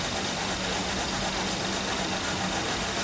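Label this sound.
pen on paper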